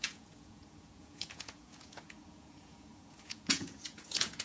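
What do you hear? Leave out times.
A kitten playing with a plastic toy mouse on a vinyl tile floor: light clicks and rattling taps.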